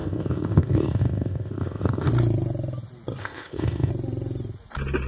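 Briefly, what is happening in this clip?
Male lion growling as it feeds on a carcass: a long, low, rough growl.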